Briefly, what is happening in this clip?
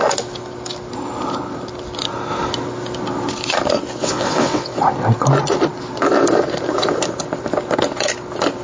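Irregular small clicks, ticks and scrapes of a thin precision screwdriver working at the plastic canopy and shell of a model, prying the parts apart, over a faint steady hum.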